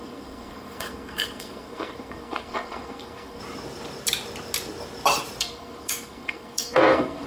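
People drinking shots of wine from glasses in a quiet room: scattered faint clicks and small glass knocks, then a sudden loud breath-like vocal reaction about six and a half seconds in.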